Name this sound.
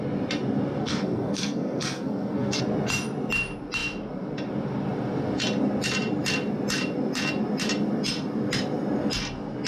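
hammer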